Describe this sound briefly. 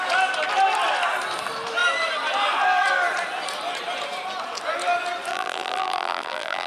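Several men's voices shouting and calling out over one another on an open football pitch, the sound of players and bench celebrating a goal.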